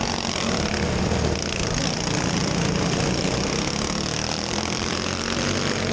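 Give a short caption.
Small four-stroke go-kart engines running at racing speed.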